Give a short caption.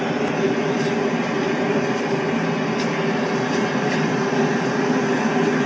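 The sound of a large poultry-house fire as fire crews work it.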